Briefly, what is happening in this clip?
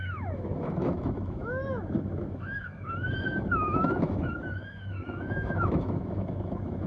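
Young children squealing with high, drawn-out, wavering cries.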